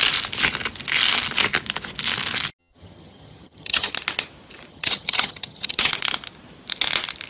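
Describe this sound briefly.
Fingers pressing and squeezing balls of thick slime, each press giving a short crackling, crinkling squish.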